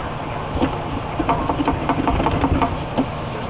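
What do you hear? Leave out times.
Getrag transmission case half being jiggled and lifted off the gearbox.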